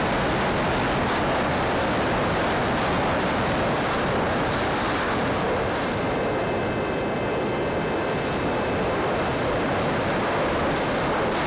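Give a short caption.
Loud, steady wind rush over a camera riding on a radio-controlled model plane in flight.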